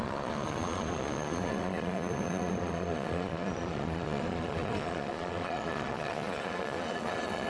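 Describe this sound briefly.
Streetcars running on street-level track amid city traffic, with a steady rumble of wheels and motors and buses passing. Thin, high wheel squeals rise a few times.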